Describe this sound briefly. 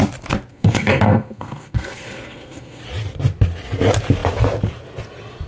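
Corrugated cardboard shipping box being opened by hand.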